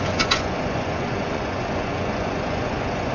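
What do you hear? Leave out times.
Steady cockpit noise of a Boeing 737 Classic full-flight simulator climbing under climb thrust: simulated engine and airflow sound.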